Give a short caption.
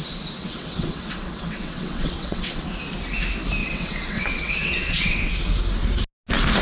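An insect's steady high-pitched trill.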